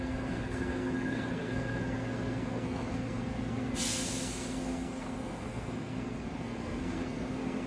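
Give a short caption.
Korail commuter electric multiple unit standing at the platform, its equipment giving a steady low electric hum.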